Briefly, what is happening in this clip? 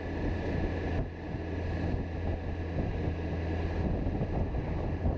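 Motorcycle engine running steadily while riding at town speed, with wind buffeting the microphone.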